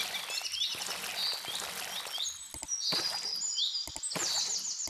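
Birdsong ambience of quick chirps and rapid trills. Short double pops cut in about halfway, again about three-quarters through, and near the end.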